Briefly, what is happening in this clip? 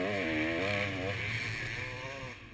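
KTM dirt bike engine revving hard and easing off over and over as the rider throttles through a tight woods trail.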